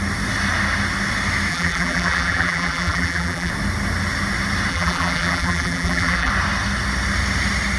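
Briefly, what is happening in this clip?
High-pressure water jet from a hydroblasting lance striking concrete pavement: a loud, steady hissing rush with a steady low hum underneath.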